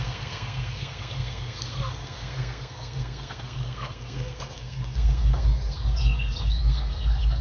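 Desi chickens, hens and roosters, clucking and calling softly, over a low rumble on the microphone that grows louder about four and a half seconds in.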